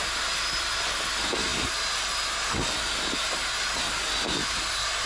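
Cordless drill running steadily at speed, turning a wire mixing paddle through dry groundbait in a bowl, with a few short knocks along the way.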